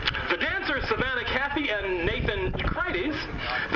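An announcer speaking over the stadium loudspeakers, reading the band's introduction.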